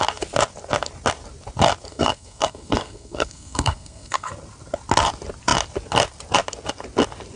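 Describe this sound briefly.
Close-miked biting and chewing of dry white chalky lumps: sharp, brittle crunches in irregular clusters.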